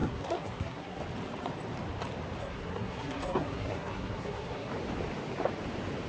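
Suzuki Mehran rolling over a loose gravel and rock road: a steady low rumble of tyres on stones, with a few sharp knocks as the wheels hit stones and bumps.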